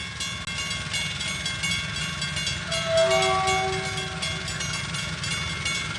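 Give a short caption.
GE diesel-electric locomotive approaching a level crossing, its engine rumble growing steadily louder.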